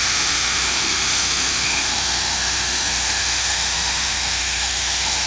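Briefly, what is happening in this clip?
High-pressure water from an X-Jet wand's fan tip spraying onto weathered wooden deck boards, rinsing off house-wash soap: a steady hiss. A steady engine hum runs underneath.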